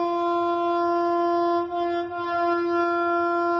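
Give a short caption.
Diesel locomotive horn blowing for a level crossing.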